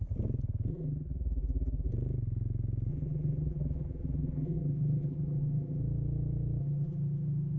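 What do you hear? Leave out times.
ATV engine running under load as it pushes deep snow with its front plow blade. The engine pitch rises and falls several times.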